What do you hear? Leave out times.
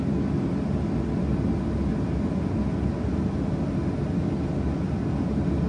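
Steady cabin drone of a Boeing 737-800 holding on the runway with its CFM56 engines at idle, heard from inside the passenger cabin, with a faint steady high tone over it.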